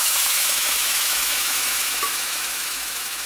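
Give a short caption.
A wooden spoon stirs dry Arborio rice in oil in a stainless steel pan, clicking and scraping.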